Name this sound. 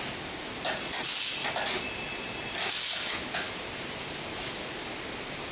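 CNC machine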